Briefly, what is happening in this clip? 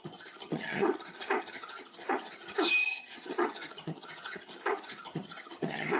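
Solo human beatboxing: a steady beat of strong vocal kick and snare hits.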